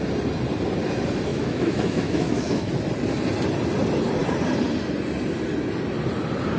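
Freight train cars rolling past: steel wheels on rail making a steady rolling noise as tank cars and covered hoppers go by.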